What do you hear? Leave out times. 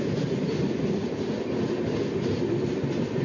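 Passenger train passing close alongside on the next track.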